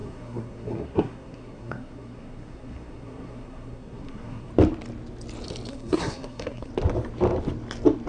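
Rotisserie chicken being pulled apart by hand with a few faint clicks, then a sharp knock about four and a half seconds in. After it comes a run of moist biting and chewing on the chicken.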